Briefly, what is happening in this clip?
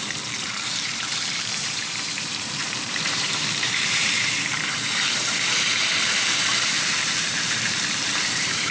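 Whole tilapia frying in hot oil in a pan.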